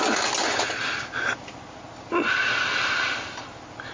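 Rustling and clattering of hands and gear in the first second, then a person breathing out heavily for about a second, with effort while reaching up under the truck to thread a grease line onto its fitting.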